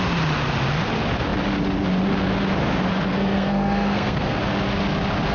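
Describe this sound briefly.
Onboard sound of a 750 Formula open-cockpit race car at racing speed: loud wind rush with the engine note running underneath.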